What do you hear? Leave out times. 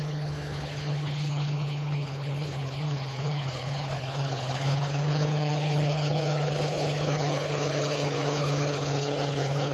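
Modified pulling tractor's diesel engine running flat out under heavy load as it drags a weight-transfer sled, with thick black smoke from the exhaust.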